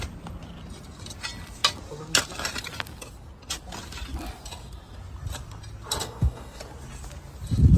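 Scattered sharp clicks and knocks, with a louder low thump near the end.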